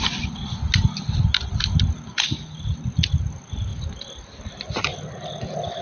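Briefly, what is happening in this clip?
A few sharp clicks and light knocks of a handgun and ammunition boxes being handled in a bag.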